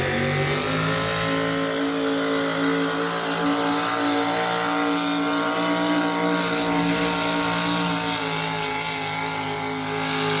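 Econo Rod class pulling tractor's engine running hard under load as it drags a weight-transfer sled. Its pitch climbs in the first second, then holds steady with slight wavering.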